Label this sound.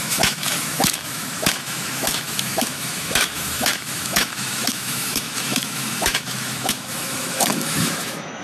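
whip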